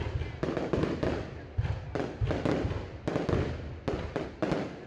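Aerial firework shells bursting overhead in quick succession, about two to three sharp bangs a second, each with a short echoing tail.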